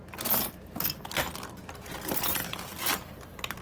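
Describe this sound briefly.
Small metal lock-picking tools and padlocks clinking and rattling together on a wooden bench as they are handled, in irregular light clinks.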